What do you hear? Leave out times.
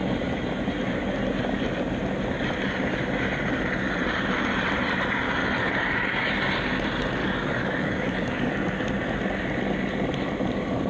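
HO scale model trolley running along its track, a steady mechanical whir of its small motor and wheels on the rails heard from on board.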